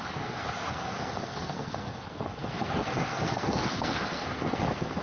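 Wind buffeting the microphone over the wash of small waves breaking on the beach, getting louder about three seconds in.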